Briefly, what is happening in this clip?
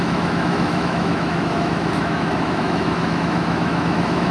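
Leopard 1 armoured recovery vehicle's diesel engine running steadily while powering its crane.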